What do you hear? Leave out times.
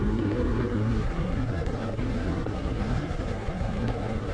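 Triumph Thruxton 1200 parallel-twin motorcycle engine pulling away and accelerating hard through several gears, its pitch climbing and dropping back at each shift, with wind rushing past at speed.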